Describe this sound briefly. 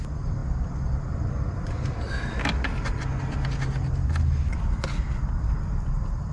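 A few light clicks and a scrape of a utensil against a stainless steel pan as butter melts in it, over a steady low hum.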